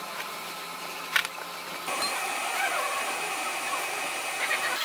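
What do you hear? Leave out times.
Small metal clicks and scrapes from a dial bore gauge being handled, assembled and set against a micrometer, over a steady hum.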